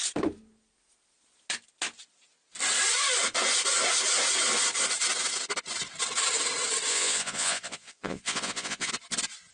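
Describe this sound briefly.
Hand sanding of 3D-printed plastic mold parts.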